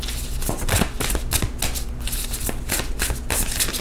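A tarot deck being shuffled by hand: a quick, irregular run of sharp papery card snaps, several a second.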